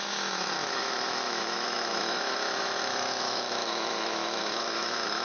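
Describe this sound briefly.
Nitro RC car glow engine on its first start-up: a rapid run of cranking pulses.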